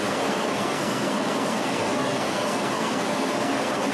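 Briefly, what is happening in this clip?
Laser engraver running as its head traces fine lines: a steady, fan-like whir with a few faint steady hums underneath.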